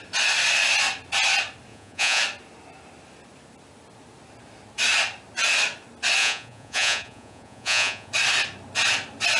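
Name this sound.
aerosol spray can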